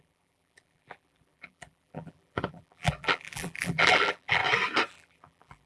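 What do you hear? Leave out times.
A small circuit board being handled on a hard work surface: a few light taps and clicks.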